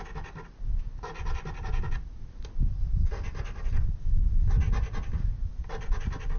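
A scratch-off lottery ticket being scratched with a scratch coin: a series of short scraping strokes, a little faster than one a second, each with a faint squeak.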